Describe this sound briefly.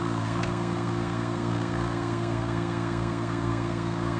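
Kubota K008-3 mini excavator's diesel engine running at a steady speed while the arm and bucket are worked, a constant even hum with no change in pitch.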